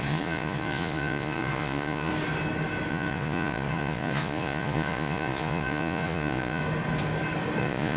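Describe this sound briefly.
Covered hopper cars of a freight grain train rolling steadily past, steel wheels running on the rails with a continuous hum and scattered clicks.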